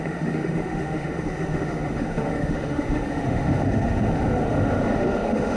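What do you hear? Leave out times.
Steady engine drone heard underwater, slowly growing louder.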